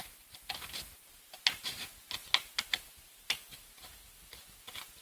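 Scissors snipping through thin cardboard: a dozen or so faint, short cuts at an uneven pace as a cardboard piece is trimmed.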